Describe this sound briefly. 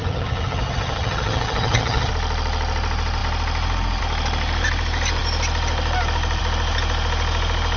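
Yanmar YB25 mini excavator's diesel engine running steadily under the operator, with scattered light clicks and clanks from the machine as it moves.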